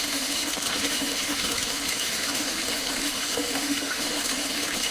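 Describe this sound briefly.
Soft, steady rain, a dense patter of many small drops.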